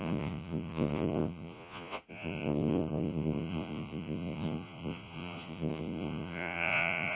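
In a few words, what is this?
sheep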